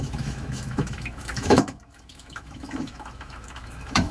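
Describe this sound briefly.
Water pouring out of a loosened whole-house filter housing into a plastic bucket as the pressure left in the line bleeds off.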